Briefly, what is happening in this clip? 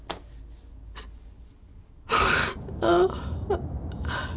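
A woman's breathless laughter.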